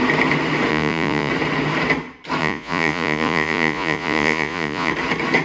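Countertop food processor motor running, its blade chopping vegetables in the bowl. It runs steadily, stops briefly about halfway through, then runs again with an uneven, choppier sound.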